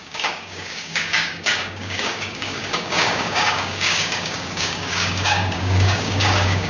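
Long 260 latex modelling balloons rubbing against each other and against the hands as they are handled and twisted, an irregular run of short scraping strokes with a few brief squeaks.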